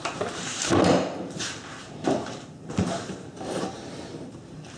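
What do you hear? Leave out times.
A tubular metal pack frame with webbing straps being handled and set down on a board: a series of metal clanks and knocks with buckles clinking and fabric rustling.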